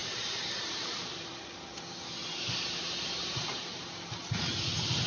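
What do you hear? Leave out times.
Vertical powder packing machine with an auger filler running.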